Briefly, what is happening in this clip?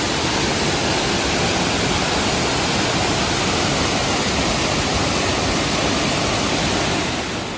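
Waterfalls and cascades pouring through a rock gorge: a steady rush of water.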